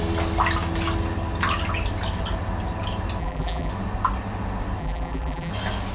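Water sloshing and dripping in a stainless steel bowl as hands rub and rinse split fish, with scattered small splashes. The fish are being washed in salted water after splitting.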